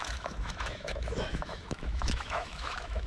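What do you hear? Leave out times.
Knife cutting and cracking into a spiny lobster's shell on a plastic cutting board: a run of irregular crunches and clicks, with water lapping at the shore underneath.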